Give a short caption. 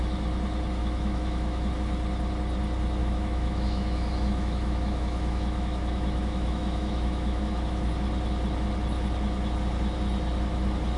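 Solaris Urbino III 12 city bus slowing to a stop.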